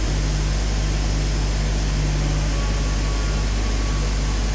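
High-speed spindle on a CNC mill running steadily with a steady low hum as a small end mill cuts clearance into a lock-pick tensioner tube.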